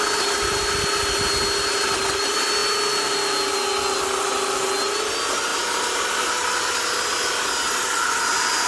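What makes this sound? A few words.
electric chainsaw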